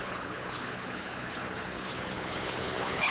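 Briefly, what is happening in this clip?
Embraer Legacy business jet's twin turbofan engines whining at low taxi power. The whine holds several steady tones.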